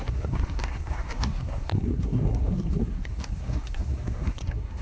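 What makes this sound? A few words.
horse hooves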